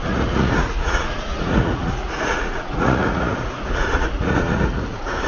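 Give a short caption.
Electric off-road bike being ridden over a bumpy dirt track: continuous clattering and rattling with irregular knocks, rising and falling in quick pulses as it goes over the bumps.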